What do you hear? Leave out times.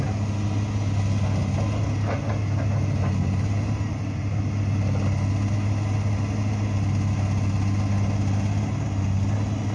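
Komatsu hydraulic excavator's diesel engine running with a steady low drone while the machine digs.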